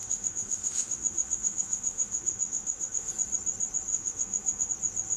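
A cricket chirping in a steady high-pitched pulsing trill, about nine or ten pulses a second.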